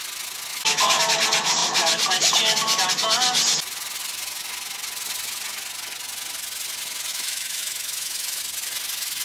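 Sandpaper being rubbed by hand along a Morado hardwood axe handle. A louder, fast stretch of rubbing strokes for about three seconds, then a softer, steady rubbing with fine-grit paper.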